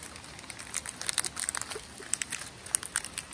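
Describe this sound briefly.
Plastic Skittles candy pouch crinkling as it is torn open by hand.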